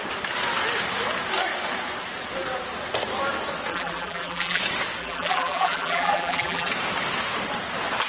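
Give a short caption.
Ice hockey play: skates scraping the ice and sharp clacks of sticks and puck, under voices from the stands and the ice.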